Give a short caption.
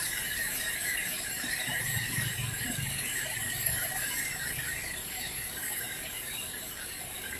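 Heavy rain on a city street with passing traffic.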